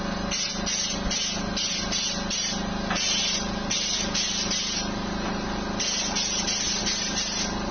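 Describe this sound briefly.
Paint spray gun hissing as the trigger is pulled on and off, mostly in short bursts with a few longer passes, spraying matt black vinyl paint over the inside of a VW Beetle body shell. A steady low hum runs underneath.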